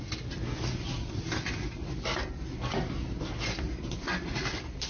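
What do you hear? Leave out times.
Small metal shovel scraping and clinking against burning embers and the clay walls of a sunken tandoor oven, in irregular clicks and scrapes.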